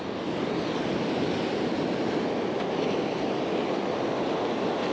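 Ocean surf washing up the beach: a steady rushing wash of breaking waves and foam close by, building slightly in the first second.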